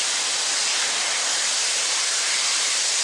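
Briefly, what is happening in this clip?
Narrow-gauge steam locomotive getting under way with its cylinder drain cocks open.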